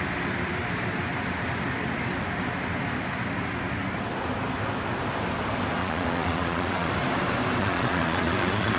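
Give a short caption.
Rubber-tyred Montreal Metro trains in underground stations: one pulling away.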